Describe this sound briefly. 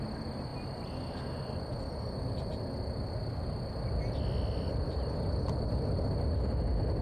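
Jet engines of a Boeing 737 airliner landing.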